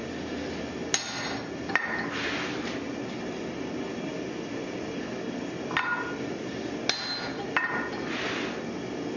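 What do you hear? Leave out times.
Blacksmith's hammer striking a red-hot axe head on the anvil: a few separate blows.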